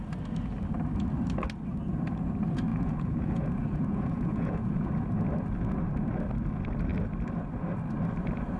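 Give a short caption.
Wind and road noise buffeting a bike-mounted camera's microphone on a road bike.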